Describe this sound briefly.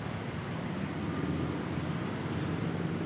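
Steady rumble of passing vehicles.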